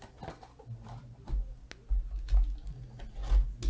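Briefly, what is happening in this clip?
A cardboard trading-card hobby box is handled and opened by gloved hands. There are scattered scrapes, taps and a tearing of cardboard and wrapping.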